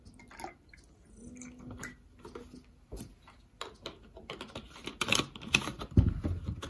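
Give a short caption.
Scattered small clicks and knocks of things handled on a wooden tabletop.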